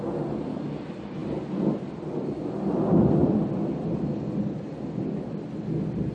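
Rolling thunder: a long low rumble that builds, peaks about three seconds in, then slowly eases off.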